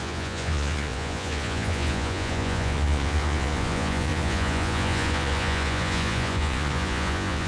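Steady rain falling on a street and rooftops, an even hiss, with a low rumble underneath.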